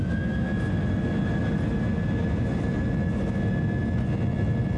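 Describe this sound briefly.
Airbus A320-200's jet engines spooling up for takeoff, heard from inside the cabin.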